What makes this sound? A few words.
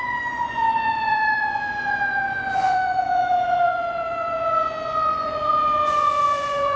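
siren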